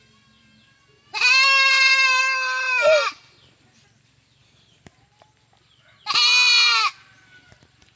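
Goat bleating twice: one long bleat of about two seconds, then a shorter one a few seconds later.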